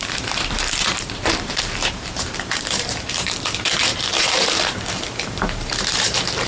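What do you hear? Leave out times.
Plastic wrapping of trading-card packs crinkling and rustling in the hands, in irregular short bursts, as the packs are handled and opened.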